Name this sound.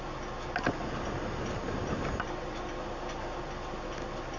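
clicks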